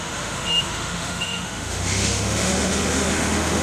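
Forklift passing close by: its warning beeper gives short single high beeps about every 0.7 s, stopping about one and a half seconds in. Its engine then runs with a steady, louder low rumble.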